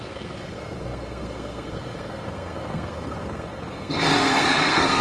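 Steam escaping from GWR 5700 class pannier tank 5786: a loud, steady hiss that starts suddenly about four seconds in, over a faint background.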